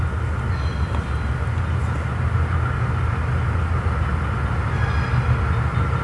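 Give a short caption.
Diesel freight locomotive engines running as a train moves through the junction, a steady low rumble.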